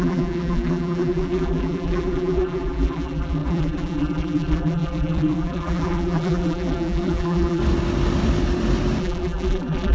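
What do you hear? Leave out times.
Car engine heard from inside the cabin, running hard on a race track: the engine note sits lower as the car slows through a corner.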